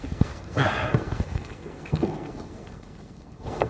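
Water splashing as a large northern pike is lowered over the side of a boat and released, with a few sharp knocks against the hull.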